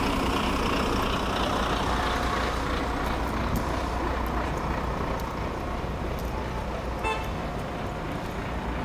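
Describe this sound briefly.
Steady urban traffic noise.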